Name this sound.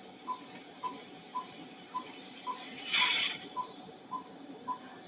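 patient monitor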